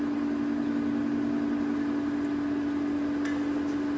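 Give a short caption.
Steady hum of an electric fan motor with a strong single tone, with a few light metallic clinks.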